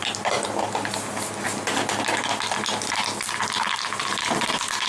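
Mustard seeds sizzling in hot coconut oil, the crackle thickening into rapid popping from about two seconds in as the seeds begin to splutter. This is the popping that marks the tempering stage as done, before the shallots go in.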